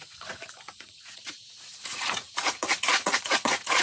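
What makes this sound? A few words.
hand tool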